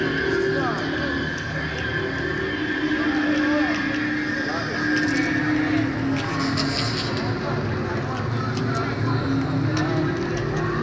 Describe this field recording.
Auf dem Willy Brandt Platz an einem sonnigen Frühlings-Samstag nachmittag. Klangausschnitt der mehrkanaligen Klanginstallation, eingerichtet für das Projekt Stadtklang //: Hörorte - vor der mobilen Aufnahmestation - einem Bus der EVAG, weitere Informationen zum Projekt hier: At the Willy Brandt square on a sunny springtime saturday. Excerpt of the soudn of a sound installation for the project Stadtklang //: Hörorte - in front of the mobile recording station - an EVAG City bus. Projekt - Stadtklang//: Hörorte - topographic field recordings and social ambiences